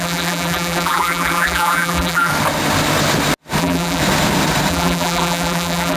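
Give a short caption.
Steady drone of idling heavy truck engines, typical of fire apparatus running at a fire scene.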